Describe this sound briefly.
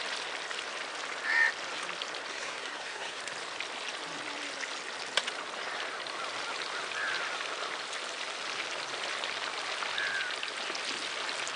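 Chicken pieces deep-frying in a large pan of hot oil: a steady sizzle, with a few clicks from the slotted spoon. A few short bird calls cut through.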